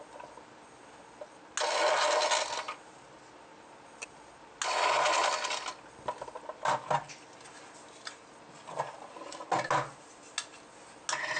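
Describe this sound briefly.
Small electric motor, run from three AAA batteries through a worm gear, whirring in short bursts each time the push button is pressed. The plastic doorbell-body car clatters and knocks on its VHS-spool wheels against the wooden surface.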